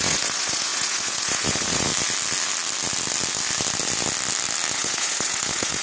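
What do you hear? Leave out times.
Spark-gap Tesla coil running: the spark gap and the arcs from the top of the coil crackle in a steady, dense buzz.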